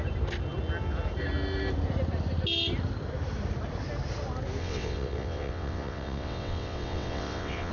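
A steady low rumble of cars moving slowly through a dirt car park, with faint distant voices. A single short, loud car-horn toot sounds about three seconds in.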